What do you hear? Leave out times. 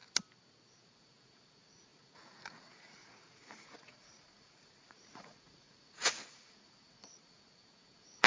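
Fireworks going off underwater.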